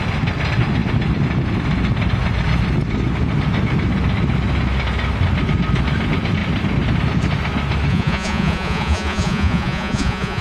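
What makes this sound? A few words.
truck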